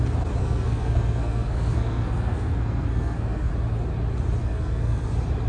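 Steady low rumble of city traffic noise, with no distinct single event standing out.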